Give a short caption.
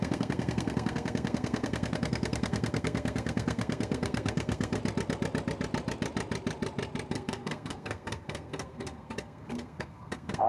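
1937 John Deere two-cylinder tractor engine running hard under load while pulling a weight-transfer sled.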